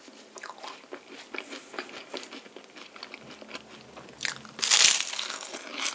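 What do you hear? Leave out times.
Crisp, flaky puff pastry of a chocolate-coated palmier carré crunching as it is bitten and chewed, close to the microphone. There is a steady crackle of small crunches throughout, with about five louder crunching bites spread through.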